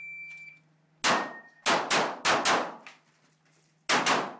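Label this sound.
pistol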